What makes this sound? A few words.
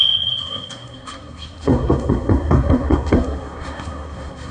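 door knocking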